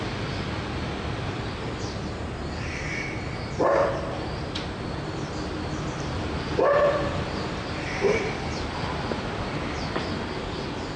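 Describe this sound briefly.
Outdoor ambience of steady background noise.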